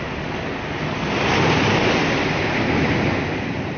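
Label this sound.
ocean waves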